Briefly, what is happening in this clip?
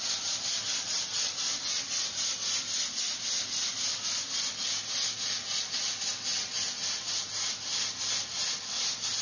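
UR Fog Modular 800 security fog generator firing, with fog jetting out as a loud, rhythmic pulsing hiss.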